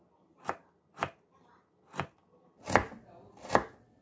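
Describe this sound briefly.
Kitchen knife chopping fish balls into pieces on a cutting board: about a dozen single chops at an uneven pace.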